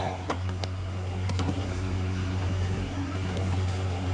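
Steady low hum with a few faint metallic clicks as a 27 mm socket on an extension turns the ICP sensor out of a Ford 6.0 Powerstroke diesel engine.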